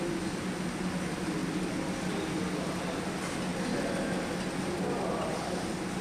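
A steady low hum over an even rushing noise, unchanging throughout, with no distinct clanks or thuds standing out.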